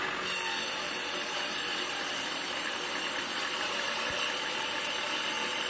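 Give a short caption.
Homemade table saw driven by a reused water-pump motor.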